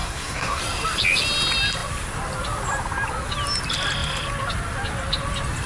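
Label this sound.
goose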